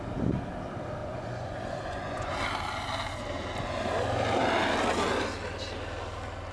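Longboard wheels rolling over rough asphalt: a steady rumbling hiss over a low hum, swelling to its loudest about four and a half seconds in as the board passes close, then easing off.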